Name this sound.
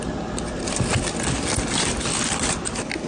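aluminium foil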